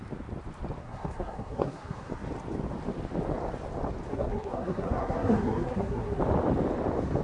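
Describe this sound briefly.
Wind rumbling on the microphone over splashing, sloshing raceway water stirred by people wading and working dip nets.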